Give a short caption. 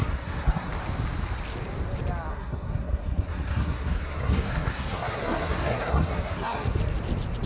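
Wind buffeting the microphone over small surf breaking on a sandy beach, a steady rumble with the wash of the waves.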